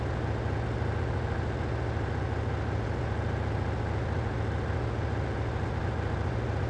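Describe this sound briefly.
Steady drone of machinery running in a ship's engine room: a low hum with a higher whine above it.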